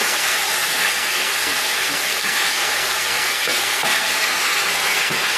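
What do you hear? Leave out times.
Ground beef sizzling steadily in an enamel frying pan as a wooden spatula stirs it, with a few short scrapes and knocks of the spatula against the pan.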